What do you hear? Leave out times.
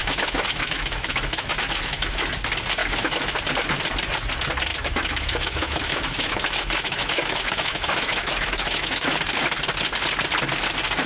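Hail and heavy rain pelting a car's roof and windshield, heard from inside the cabin: a loud, dense, unbroken clatter of impacts.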